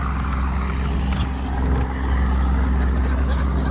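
A boat engine running steadily at idle, a constant low drone that does not change in pitch.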